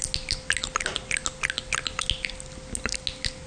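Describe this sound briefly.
Close-miked ASMR mouth sounds: a dense, irregular run of quick wet clicks and smacks, over a faint steady hum.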